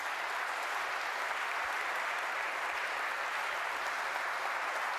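Audience applauding steadily after a speech ends.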